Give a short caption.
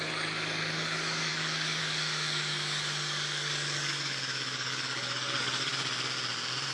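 A John Deere hot farm pulling tractor's 466-cubic-inch diesel running flat out as it drags the weight-transfer sled.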